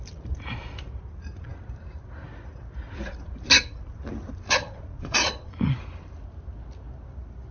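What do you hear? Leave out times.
A blade scraping fat off a beaver hide stretched over a fleshing beam, in short, sharp strokes. The strokes come in three groups of about five.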